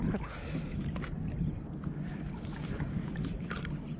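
Shallow saltwater sloshing and lapping around a camera held right at the waterline, with a steady low rumble and a few sharp splashes.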